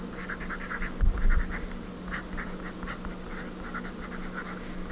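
Sailor Pro Gear Slim fountain pen with a 14-karat gold medium nib scratching over notepad paper in many short strokes as words are written, with the light feedback of a Sailor nib. A single dull thump about a second in.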